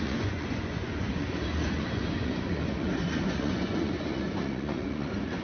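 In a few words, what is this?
freight train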